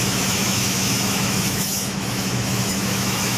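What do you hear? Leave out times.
Fiber laser cutting machine cutting sheet steel: a steady hiss of cutting gas over a steady low hum, dipping briefly a few times.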